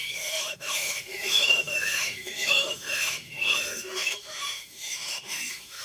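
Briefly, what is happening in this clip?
A metal spatula scrapes and clinks against a large metal wok (kadai).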